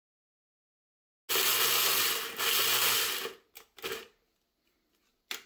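Small electric blender-chopper grinding hard dried turkey tail mushroom pieces, run in pulses by pressing down on its lid. It starts abruptly about one and a half seconds in with two runs of about a second each, then two short pulses.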